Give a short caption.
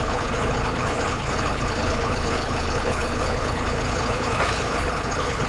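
A bus engine running as it drives along a highway, heard from inside the cab, with vehicle horns tooting now and then.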